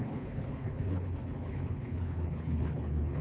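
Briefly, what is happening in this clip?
A motor vehicle passing.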